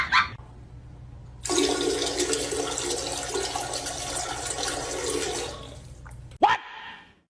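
Toilet flushing: a rush of water that starts about two seconds in, runs for about four seconds and then fades away. A single sharp click follows near the end.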